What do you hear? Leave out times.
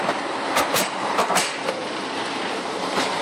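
Forklift running and working at close range, its motor and hydraulics steady under frequent clanks and knocks.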